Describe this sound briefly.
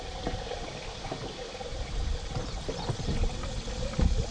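Small waves lapping and splashing against the hull of a small boat.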